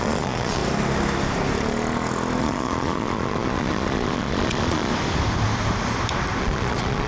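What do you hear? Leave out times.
Steady city road-traffic noise.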